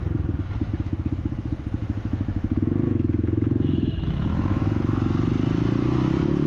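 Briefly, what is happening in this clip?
Motorcycle with a loud exhaust riding along, its engine note rising and falling again and again as the rider accelerates and backs off.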